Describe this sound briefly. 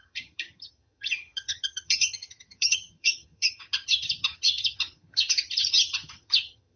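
Caged long-tailed shrike (cendet) singing vigorously: rapid runs of short, high, chattering notes in bursts separated by brief pauses.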